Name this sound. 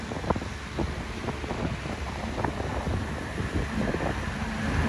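excavator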